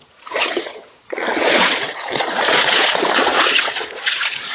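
Footsteps crunching and sliding on loose gravel and stones: a dense, rough scraping noise for about three seconds, starting just over half a second in.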